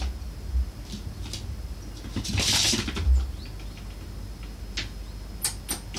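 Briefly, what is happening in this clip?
A Eurasian red squirrel's claws tick and patter irregularly on a linoleum floor as it hops and scampers about.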